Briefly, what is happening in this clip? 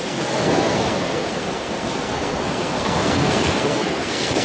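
Sea waves breaking and washing on the shore.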